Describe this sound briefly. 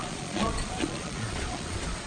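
A person chewing food with the mouth closed, close to the microphone: soft, scattered mouth clicks and smacks.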